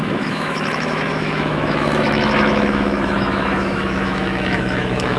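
de Havilland DH.82 Tiger Moth biplane's Gipsy Major four-cylinder piston engine and propeller, running steadily as the aircraft flies overhead; the engine note shifts slightly in pitch about one and a half seconds in.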